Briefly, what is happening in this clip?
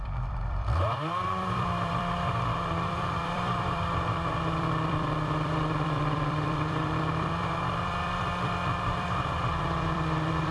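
Two-stroke chainsaw running at full throttle, cutting through a log.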